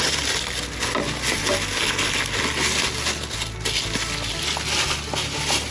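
Packaging crinkling and crackling as it is handled: a dense run of irregular crackles, with a sharper snap about a second in.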